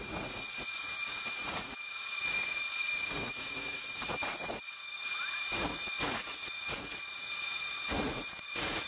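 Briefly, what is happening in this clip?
Bandsaw running with a steady high whine while its blade cuts curves through a wooden board, the rasp of the cut swelling and easing again and again as the wood is fed and turned.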